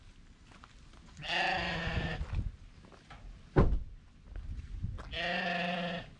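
Small livestock animal bleating twice, each call about a second long and held at a steady pitch. A single sharp knock comes between the calls, and low rumbling noise starts near the end.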